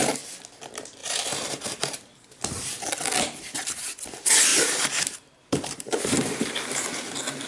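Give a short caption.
Sealed cardboard case being opened with a box cutter: packing tape slit and torn, cardboard flaps scraping, and shrink-wrapped card boxes crinkling as they are lifted out and set down, in irregular bursts of rustling and tearing.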